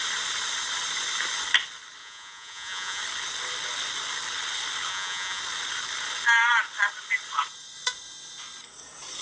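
Steady hiss, broken off for about a second near the start. Near the end, short high wavering sounds and a few clicks.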